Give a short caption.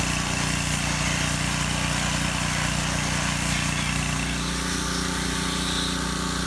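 Pressure washer running steadily, its motor and pump drone mixed with the hiss of the high-pressure water jet spraying.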